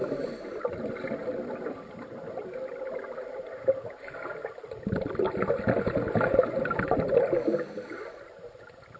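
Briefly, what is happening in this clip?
Muffled rushing and bubbling of water heard from below the surface, stirred up by swimmers jumping in and kicking past.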